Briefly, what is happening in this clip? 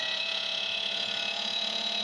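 Small 12 V permanent-magnet DC fan motor, its brushed motor whining steadily at speed on newly fitted carbon brushes, the sign of the repair working.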